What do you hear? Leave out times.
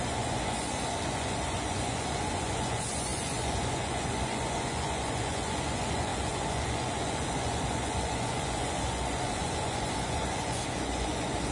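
Large vertical form-fill-seal bagging machine running steadily, a constant mechanical hum.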